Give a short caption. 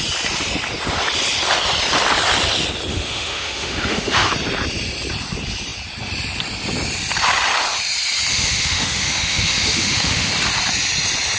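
Wind rushing over the microphone during a descent of a groomed ski slope, with the scrape of edges on packed snow coming and going in uneven surges.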